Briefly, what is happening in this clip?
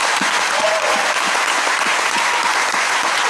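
A congregation applauding.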